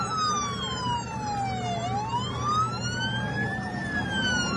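Police car sirens: one wail sliding slowly down, up about two seconds in, then down again, with a faster yelping warble layered on at the start and near the end, over steady road noise.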